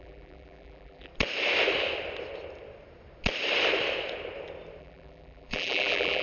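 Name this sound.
pistol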